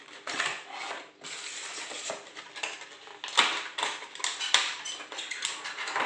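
Cardboard box flaps and a thin clear plastic blister pack being handled and pried open, giving irregular crinkling and crackling with sharp plastic cracks, the loudest about three and a half seconds in.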